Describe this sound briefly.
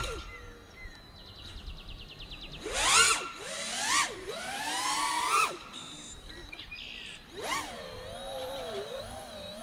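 Brushless motors (Ethix Stout v3 with HQProp Ethix P3 props) of a 6S FPV freestyle quadcopter, heard from on board: a buzzing whine that sweeps sharply up and down in pitch with throttle changes, with rushes of wind noise. Several hard throttle punches stand out as the loudest moments.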